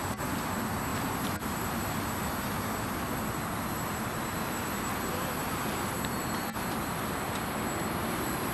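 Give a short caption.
Electric motors and propellers of a DIY quadcopter whirring steadily in flight.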